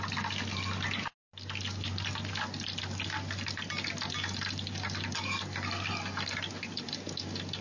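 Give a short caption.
Sliced garlic frying in hot oil in a wok, the oil sizzling with dense crackling as the chips are lifted out with a mesh strainer.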